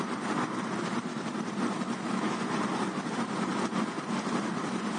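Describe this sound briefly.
Steady engine and tyre noise heard inside the cabin of a moving car.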